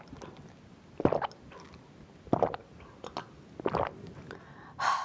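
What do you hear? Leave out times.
Close-miked drinking from a glass mug.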